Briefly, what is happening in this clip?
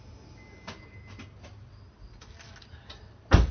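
Short, loud clunks as the starter is bumped on a Honda 3.5-litre V6 with a breaker bar on the crankshaft bolt braced against the lower control arm, the engine kicking the bar as the bolt breaks loose.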